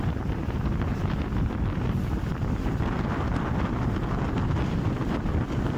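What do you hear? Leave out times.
Steady, loud wind buffeting the microphone of a phone held out of a moving train's window, over the running noise of the train on the track.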